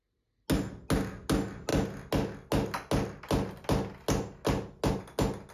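Framing hammer tapping a sharpened cartridge-removal tool down into a seized faucet cartridge, driving it in to grip the cartridge so it can be spun out. A steady series of about fourteen evenly spaced strikes, roughly two and a half a second, starting just under a second in.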